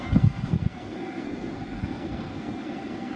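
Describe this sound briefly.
Gas blowtorch flame running with a steady roar, its tone sweeping down and back up several times as the torch moves. A few short low thumps of wind on the microphone.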